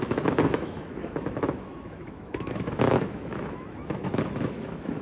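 Aerial fireworks going off overhead in rapid volleys of bangs and crackles, with the loudest burst about three seconds in.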